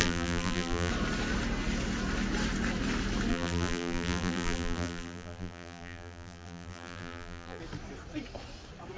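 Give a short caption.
A steady low engine hum running under people talking.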